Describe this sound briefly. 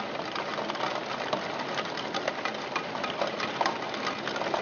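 Steady rain, a continuous hiss of falling water with a dense, rapid ticking of individual drops.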